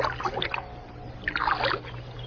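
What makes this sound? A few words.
kayak paddle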